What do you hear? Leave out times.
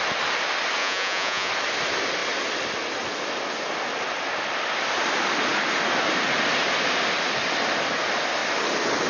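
Storm surf breaking and washing over a pebble shore and flat rocks.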